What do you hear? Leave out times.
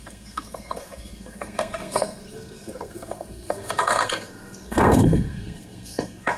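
Metal clinks, taps and knocks as the cylinder head cover of a Suzuki Satria FU motorcycle engine is worked loose and lifted off by hand.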